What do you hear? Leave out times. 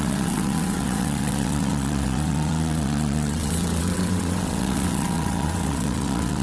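Vehicle engine running steadily, a constant low drone heard from inside the vehicle as it drives along.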